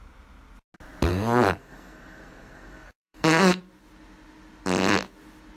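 Three short, buzzy farts, each about half a second long; the last two come about a second and a half apart.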